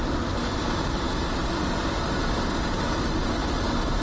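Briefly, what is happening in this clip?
A car driving along, heard from inside the cabin: steady road and engine noise.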